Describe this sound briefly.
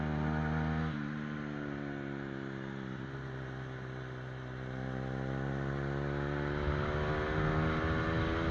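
Honda CBR125R's single-cylinder four-stroke engine through a replica Akrapovic exhaust, revved hard under acceleration: the pitch climbs in each gear and drops sharply at four upshifts.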